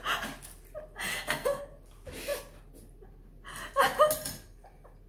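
A person's short bursts of laughter and huffing breaths, four of them, in reaction to lasagne that is very hot.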